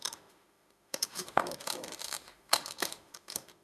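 A few light clicks and taps of poker chips and hands on the table, under faint murmured voices.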